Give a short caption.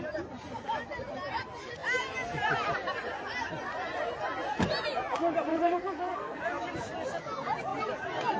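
Crowd chatter.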